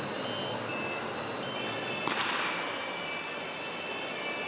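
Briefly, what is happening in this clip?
Busy exhibition-hall din, a dense steady mix of machine noise around a model tractor display.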